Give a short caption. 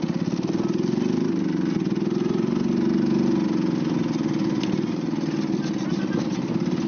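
Vehicle engine running as it drives, heard from inside the cabin, its pitch rising and falling repeatedly as the engine speeds up and slows.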